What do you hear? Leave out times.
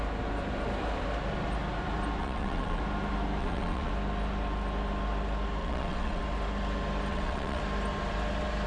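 John Deere X729 tractor's three-cylinder diesel engine running steadily, heard from inside its enclosed cab while the tractor pushes snow with its front blade.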